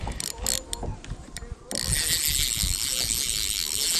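Spinning reel being cranked against a hooked fish on light line. Scattered faint clicks give way, about two seconds in, to a steady high-pitched ratcheting whir.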